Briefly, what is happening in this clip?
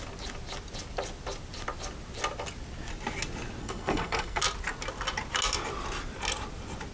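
Small metallic clicks and taps of a screwdriver and screws being worked loose inside a Tektronix 468 oscilloscope's metal chassis.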